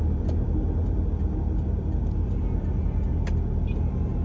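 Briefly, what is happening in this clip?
Steady low rumble of engine and road noise from a moving vehicle in city traffic.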